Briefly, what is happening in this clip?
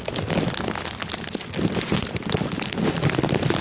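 Blizzard wind gusting against the microphone, with wind-driven snow pelting the device and plastic crinkling.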